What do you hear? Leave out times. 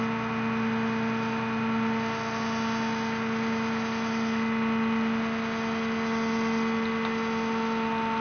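DAF refuse truck's diesel engine running at steady raised revs to drive the body hydraulics, a loud, even drone with a whine on top, as the plate inside the body moves.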